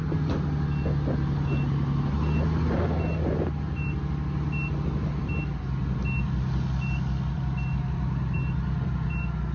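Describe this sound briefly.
Heavy diesel earthmoving machinery running steadily.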